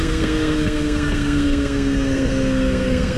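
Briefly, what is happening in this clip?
2012 Kawasaki ZX-6R's inline-four engine running as the bike is ridden, its pitch rising and falling with the throttle several times.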